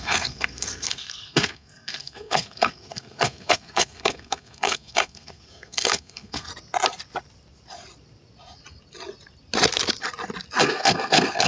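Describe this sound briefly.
Kitchen knife chopping red onions on a plastic cutting board: sharp taps of the blade hitting the board, in runs with pauses between.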